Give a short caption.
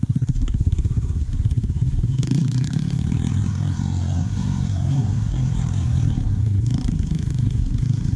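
Small dirt bike engine running.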